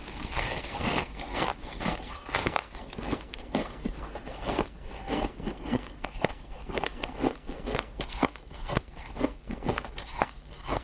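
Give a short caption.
Frozen shaved ice being bitten and chewed close to a clip-on microphone: a rapid, continuous run of sharp, crackling crunches.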